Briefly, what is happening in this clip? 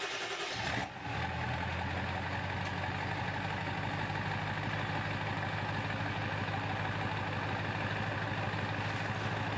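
Ford Excursion's 7.3 L Powerstroke turbo-diesel V8 cold-started.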